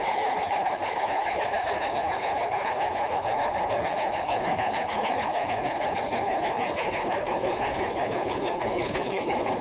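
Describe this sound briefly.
Large-scale (G gauge) model train running on its track.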